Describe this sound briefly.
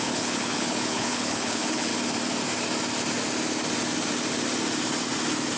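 Schwarze Avalanche mechanical street sweeper at work: its engine runs steadily while the spinning gutter broom scrubs the pavement with a steady hiss.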